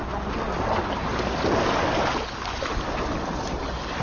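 Small waves washing onto a sandy shore, with wind rumbling on the microphone; the wash swells about two seconds in.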